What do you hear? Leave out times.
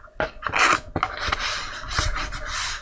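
Folded cardstock handled and pressed by hand.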